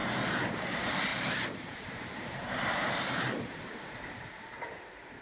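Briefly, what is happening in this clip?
DSB IC4 diesel multiple unit passing close beneath a bridge.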